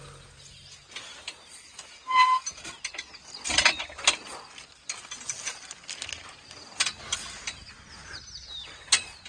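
Scattered metallic clicks and clanks of a metal gate latch being worked, with a short squeak about two and a half seconds in and a few faint bird chirps.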